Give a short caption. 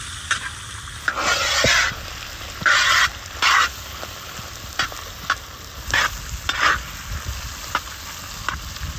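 Diced fat sizzling in a large wide steel pan, with a metal spoon scraping and stirring against the pan in repeated strokes.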